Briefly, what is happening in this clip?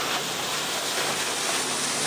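A Wan Hai Lines container ship passing close.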